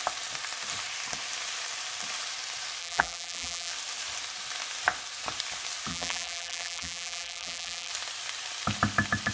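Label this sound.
frying food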